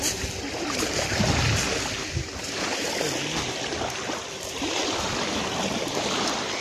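Small sea waves washing at the shore: a steady noise of moving water.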